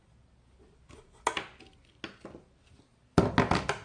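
Knocks and clatter of a metal-framed circuit-board assembly from an avionics control display unit being handled and laid down on a workbench. There is a sharp knock about a second in, then a louder run of several quick knocks a little past the middle.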